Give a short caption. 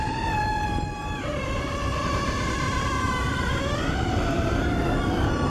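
Emergency vehicle siren wailing over street traffic noise.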